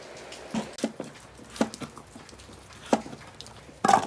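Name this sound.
cleaver chopping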